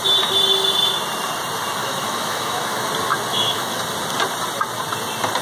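Steady rushing background noise, with a few short sharp clicks in the second half.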